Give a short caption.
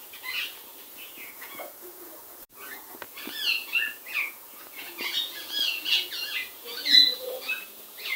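Small birds chirping faintly: many short, high calls scattered throughout, some of them quick falling whistles.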